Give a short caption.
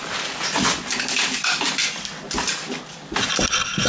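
Irregular handling noise: a string of clicks, knocks and scrapes of metal on a wooden pallet as a KA-BAR tanto knife is set upright in the pallet's slats.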